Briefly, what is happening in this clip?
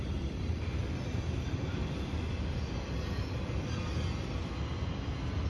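Union Pacific intermodal freight train rolling past: a steady low rumble of steel wheels on rail from the flatcars and container well cars, with a few faint, brief wheel squeals.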